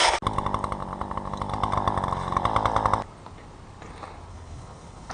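Two-stroke chainsaw running steadily for about three seconds, then stopping abruptly.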